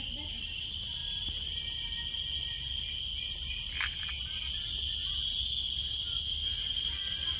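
Forest insects droning: a continuous high buzz held on several pitches at once, growing louder over the last few seconds. A brief falling whistle sounds about three and a half seconds in.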